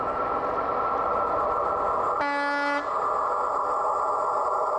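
ZSSK 'Okuliarnik' diesel locomotive approaching with a passenger train, its engine running loud and steady. One short horn blast of about half a second sounds midway through.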